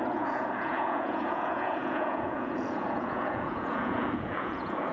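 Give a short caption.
A steady aircraft engine drone overhead.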